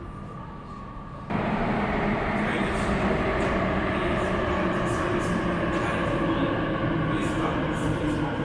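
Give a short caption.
Elizabeth line Class 345 electric train arriving into an underground platform.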